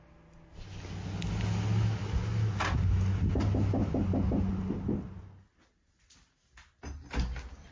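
A quick run of about a dozen knocks on a wooden front door, about three seconds in, over a steady low rumble that fades out before the sixth second.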